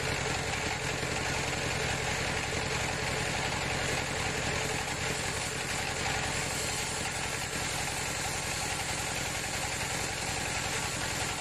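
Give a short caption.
Band sawmill running steadily, its blade ripping lengthwise through a large timber slab; an unbroken mechanical drone with the hiss of the cut on top.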